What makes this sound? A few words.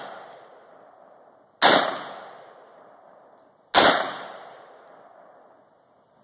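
rifle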